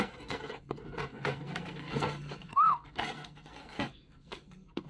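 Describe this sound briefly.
Clear plastic blister trays and packaging crinkling and clicking as they are handled, in a quick irregular run.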